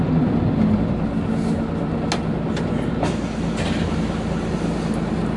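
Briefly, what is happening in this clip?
Hino BJG-HU8JLFP hybrid city bus under way.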